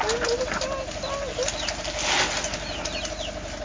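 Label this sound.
rooster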